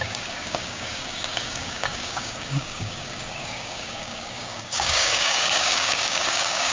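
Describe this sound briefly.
Ginger slices sizzling in sesame oil in a pot.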